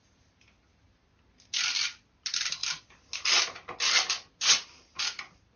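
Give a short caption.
Small clicks and scrapes of plastic inspection caps being threaded back into a motorcycle's aluminium crankcase cover by hand, with faint squeaks.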